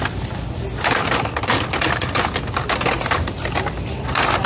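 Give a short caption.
Hot Wheels cars in plastic blister packs being flipped through and lifted on metal peg hooks: irregular plastic clicks and card rattles in short clusters.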